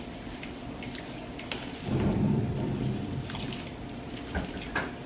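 Hands rubbing seasoning into raw pork slices in a bowl while a plastic shaker is shaken over them: soft wet squishing and light taps. A low rumble lasts about a second, starting two seconds in.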